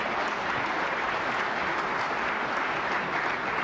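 Large audience applauding strongly, a steady, dense clapping.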